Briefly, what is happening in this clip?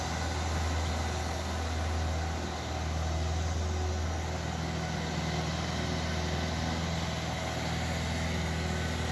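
Compact tractor engine running steadily as it tows an ice-resurfacing unit over the rink, a low even drone.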